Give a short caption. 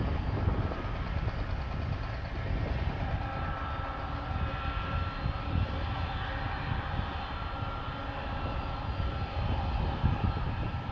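Boeing 757's jet engines running at taxi power: a steady whine with a few high tones over a low rumble.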